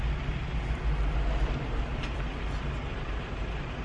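Inside a moving car with the windows down: steady road noise and wind noise coming in through the open windows, a constant low rumble.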